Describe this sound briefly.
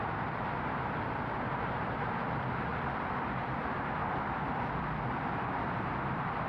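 Steady, even roar of a distant Falcon 9 rocket in flight, its first-stage engines heard from far below, with a steady low hum underneath.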